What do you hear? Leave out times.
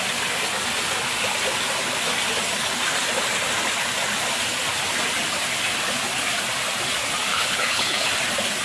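Steady rush of running water, an even hiss that holds unchanged throughout.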